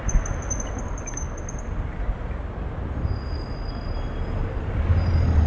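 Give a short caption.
City traffic heard from a bicycle: the engines of passing cars, vans, buses and trucks over a steady rumble of tyres.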